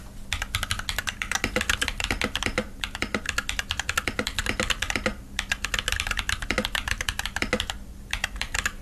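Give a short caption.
Typing on an NK65 Milkshake Edition 65% mechanical keyboard fitted with Ethereal Panda tactile switches lubed with Tribosys 3203.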